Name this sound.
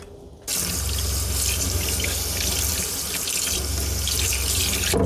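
water tap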